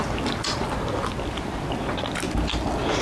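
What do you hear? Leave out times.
Close-miked eating sounds from a meal of rice, fried chicken and greens: chewing and biting, with many short, sharp clicks scattered irregularly throughout.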